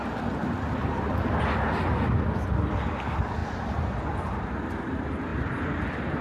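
Steady low rumble of a tourist road train's engine running.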